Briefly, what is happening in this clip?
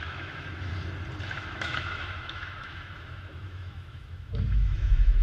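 Ice hockey practice: skate blades scraping and carving on the ice in swelling hisses, with sharp clacks of sticks striking pucks several times.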